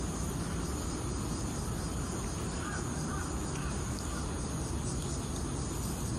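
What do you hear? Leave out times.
Steady low outdoor rumble.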